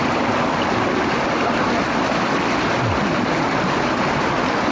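Stream water flowing, a steady even rush of running water.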